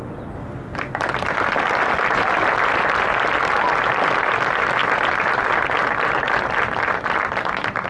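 Audience applauding: dense clapping starts about a second in, after the marching band's last chord has ended, and thins out near the end.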